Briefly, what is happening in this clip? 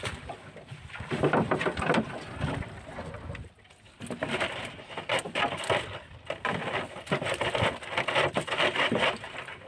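Irregular rustling, knocking and clatter of collapsible net crab traps being hauled and handled in a small boat, with the catch of crabs and a horseshoe crab shaken out of the netting into a plastic tub.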